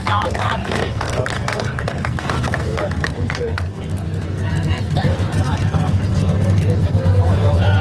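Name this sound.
applause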